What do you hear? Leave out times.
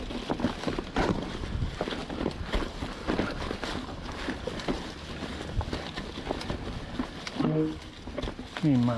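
Giant Trance 29 full-suspension mountain bike riding over a rocky trail strewn with dry leaves: tyres rolling through the leaves and over rocks, with frequent sharp knocks and rattles of the bike.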